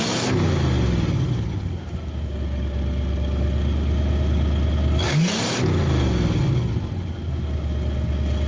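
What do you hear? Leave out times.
1966 Chevy Biscayne's 396 big-block V8 idling, heard at the muffler from beneath the car.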